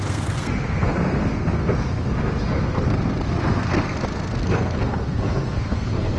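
Wind rushing over the microphone of a Yamaha Exciter 150 while riding, with the bike's single-cylinder four-stroke engine running underneath. About half a second in, the high hiss drops away abruptly.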